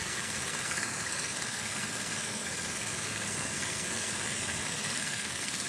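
Engine of a small wooden-decked river raft running steadily under way, an even drone with no change in speed.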